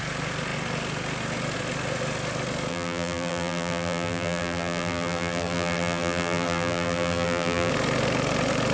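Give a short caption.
The small petrol engine of a walk-behind Rotakt mower runs steadily under load as it cuts through tall, dense grass.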